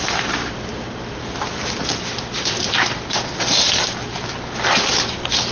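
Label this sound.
towel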